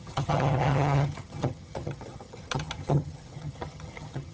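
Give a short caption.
Small handling clicks and rustles as the zip slider and fabric are shifted under the presser foot.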